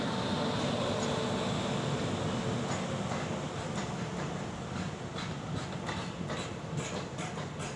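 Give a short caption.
Indian Railways passenger train passing close by.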